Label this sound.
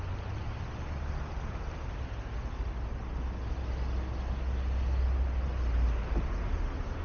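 traffic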